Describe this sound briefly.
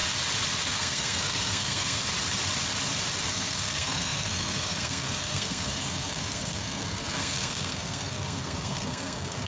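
Pork ribs boiling hard in cola in a wok over high heat, a steady bubbling sizzle.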